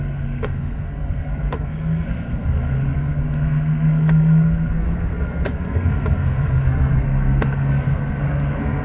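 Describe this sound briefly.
Road traffic at a city junction: cars and motorcycles passing, a steady low engine hum that swells and fades as vehicles move through.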